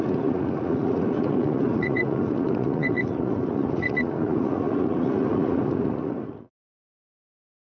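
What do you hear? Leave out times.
Steady road and engine noise of a car driving at highway speed, heard from inside the cabin.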